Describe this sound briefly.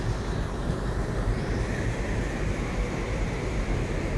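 A diesel-hauled train passing at close range, with a steady, dense rumble of the locomotives and wheels on the rails.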